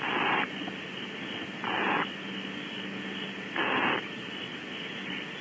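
Barn owl nestlings giving their hissing begging call, often called snoring: three short raspy hisses about a second and a half to two seconds apart. A faint steady hum runs beneath.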